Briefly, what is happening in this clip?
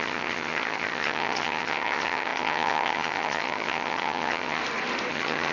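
Audience and stage company applauding steadily, a dense crackle of many hands clapping at an even level.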